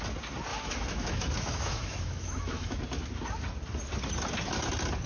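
Safari ride truck driving along a rough track: a steady low engine and road rumble with scattered rattles and knocks from the vehicle.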